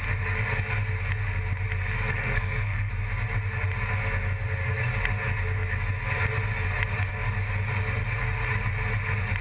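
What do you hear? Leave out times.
An engine running at a steady, even speed: a constant low drone that does not rise or fall.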